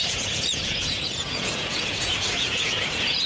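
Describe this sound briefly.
Wild budgerigars chattering.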